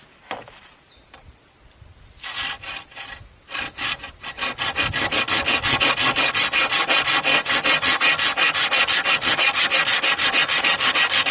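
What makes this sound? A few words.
hand saw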